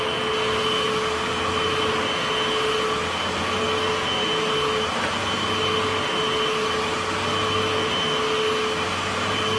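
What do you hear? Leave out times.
Eureka AirSpeed Pet Rewind upright vacuum running steadily with a constant whine, pushed back and forth over carpet.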